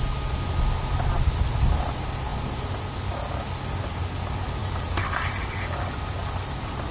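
Steady high-pitched insect chorus, crickets or katydids, over a low rumble, with a faint click a little before the end.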